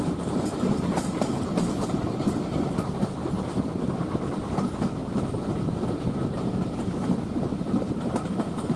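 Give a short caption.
Steam-hauled passenger train running, heard from inside a coach: a steady rumble of wheels on the rails with clickety-clack from the track, behind LMS Jubilee 4-6-0 no. 45596 Bahamas.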